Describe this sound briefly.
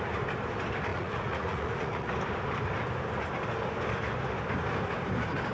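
Freight train of boxcars rolling steadily past, with continuous wheel-on-rail noise and clatter from the passing cars.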